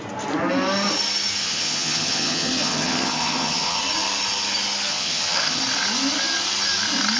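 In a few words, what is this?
power tool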